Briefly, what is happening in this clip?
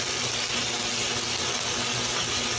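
Shrimp sizzling in hot oil in a nonstick wok, a steady frying hiss, as a wooden spatula stirs them, with a couple of sharp spatula taps against the pan.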